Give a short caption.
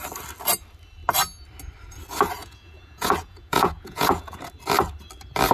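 Kitchen knife slicing a red onion on a wooden cutting board.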